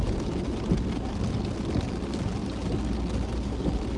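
Steady low rumble of a car's cabin noise, with a faint hiss over it.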